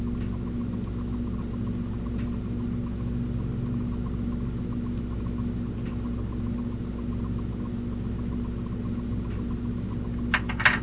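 A steady low machine hum, as of a kitchen appliance or fan running, with a few faint clicks of kitchenware and two sharp clinks near the end. The hum drops away at the very end.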